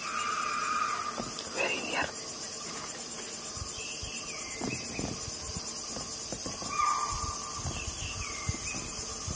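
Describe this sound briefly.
An animal squealing in distress after being seized by a predator.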